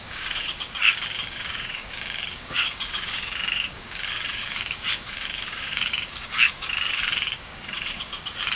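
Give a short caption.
A chorus of frogs calling in quick repeated notes, with a faint steady high tone behind.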